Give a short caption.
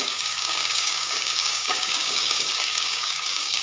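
Sliced onions, green chillies and capsicum sizzling in hot oil in a kadhai.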